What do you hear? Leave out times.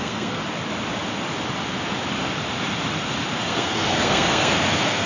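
Heavy surf: high waves breaking and washing up over the shore.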